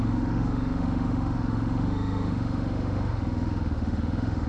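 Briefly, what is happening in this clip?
Vehicle engine running as it climbs a rough dirt trail, its pitch rising and falling with the throttle.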